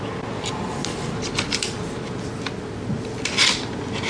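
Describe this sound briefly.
Light scrapes and clicks of a camera's quick-release plate rubbing against the camera mount of a DJI Ronin RSC 2 gimbal as the camera is worked into place.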